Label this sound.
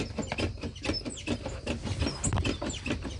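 backpack sprayer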